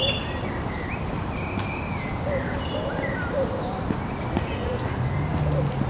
Rue des Amidonniers, Toulouse, France - Amidonniers Birds
birds, bicycle, walker
in the background the sound of the river, road and city
Captation : ZOOMH4n
France métropolitaine, France, 7 May 2022